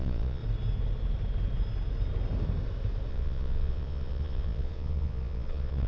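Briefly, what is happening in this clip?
Cabin noise of a single-engine high-wing light aircraft rolling out on the runway after touchdown: a steady low rumble of the piston engine and propeller near idle with rushing air.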